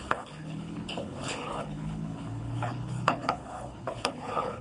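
A spoon stirring thick chile sauce in a frying pan, scraping along the pan with several sharp knocks against it.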